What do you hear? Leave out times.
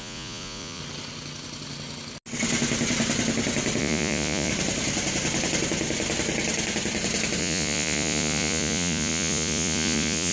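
Tamping rammer running on loose fill soil.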